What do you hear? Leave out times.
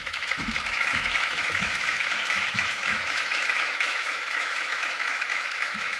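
Audience applauding.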